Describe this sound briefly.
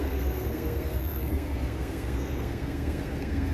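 City street traffic: cars and buses passing on the avenue, a steady low engine rumble that swells as vehicles go by.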